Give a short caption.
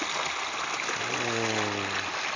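Hundreds of caged tilapia thrashing and splashing at the surface in a feeding frenzy as feed pellets hit the water.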